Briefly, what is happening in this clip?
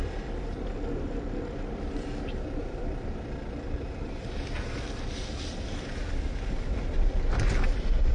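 A car's engine running and its tyres on the road, heard from inside the cabin while driving: a steady low hum.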